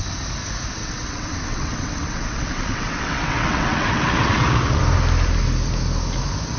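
A car driving past on a paved road: tyre and engine noise swells as it approaches, is loudest a little past halfway, then fades away.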